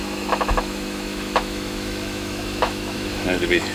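Steady electrical hum made of several low fixed tones, from the fish room's running equipment, with a few faint short clicks over it.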